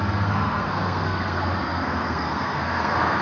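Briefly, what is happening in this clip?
Steady road traffic noise from cars driving past on a busy multi-lane road.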